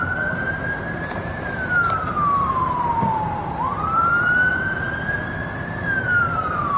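Emergency vehicle siren on a slow wail, sliding up and down in pitch about every four seconds, twice over. The sound cuts off suddenly near the end.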